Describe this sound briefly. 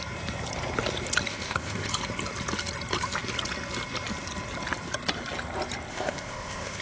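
Drinking-fountain water running while two Great Danes lap and splash at the stream, with many small wet clicks and splashes.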